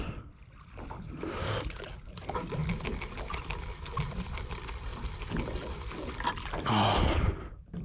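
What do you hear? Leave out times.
A spinning reel being wound while a metal jig is worked from a small boat, with water sloshing around the hull. Short loud bursts of a man's voice cut in several times.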